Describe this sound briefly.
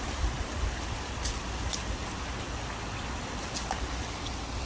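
Puppies moving about on gravel: a few short, sharp clicks and crunches.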